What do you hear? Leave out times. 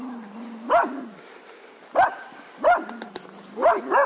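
A cocker spaniel barking.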